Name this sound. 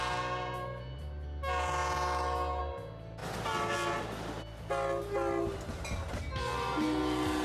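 train horn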